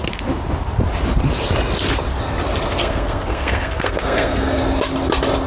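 Hands scraping and scooping loose soil and handling plastic plant pots and a crate: steady scuffing and rustling with a few light clicks and knocks.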